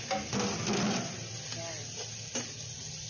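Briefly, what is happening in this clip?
Raw chicken feet sizzling in hot oil with sautéed garlic and onion in an aluminium pot, stirred with a metal ladle.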